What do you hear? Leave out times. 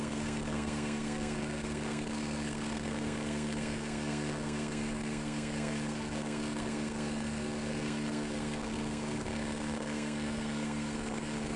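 40 hp Yamaha outboard motor running at a steady, unchanging pitch under load, towing a rider.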